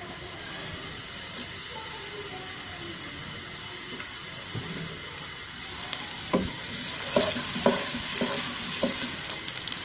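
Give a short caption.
Sliced onions frying in hot oil in a pan, a steady sizzle as they soften.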